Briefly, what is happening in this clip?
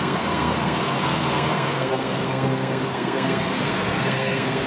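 C-130 Hercules turboprop engines running with eight-bladed propellers turning: a steady drone with a high whine. The sound changes abruptly a few times as the shot cuts from the aircraft taxiing at a distance to close up on the ramp.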